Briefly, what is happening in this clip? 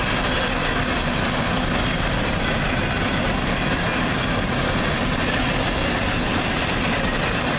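Empty coal hopper cars of a freight train rolling past. Their steel wheels make a steady noise on the rails that holds even throughout.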